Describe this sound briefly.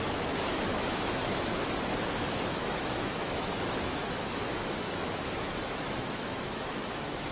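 Muddy floodwater of the swollen Yellow River rushing and pouring over Hukou Waterfall and churning through the channel, a loud steady rush of water.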